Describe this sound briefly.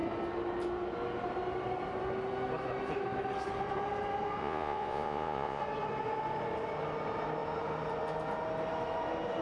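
Running sound of a JR East E233-series motor car (MOHA E233) heard on board: the traction motors and inverter whine in several tones that climb slowly as the train gathers speed, over a steady rumble of wheels on rail.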